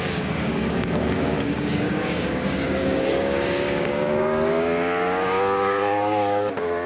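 Superbike engine running at high revs, its pitch climbing steadily for several seconds, then a brief break near the end before it carries on at a lower pitch.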